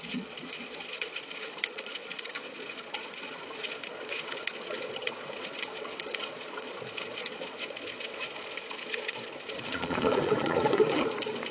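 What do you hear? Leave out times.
Underwater sound of a scuba dive: a steady crackling full of fine clicks, broken by the diver's regulator breathing.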